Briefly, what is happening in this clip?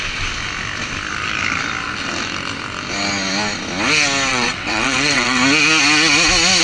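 Motocross bike engine racing on a dirt track, revving up and down with the throttle and gear changes.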